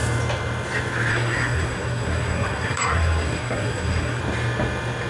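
Sugar poured from a small bowl into milk simmering in a wok, then a spoon stirring and scraping through the thickening milk against the pan, with one sharp clink of the spoon on the pan about two and a half seconds in. A low steady hum runs underneath.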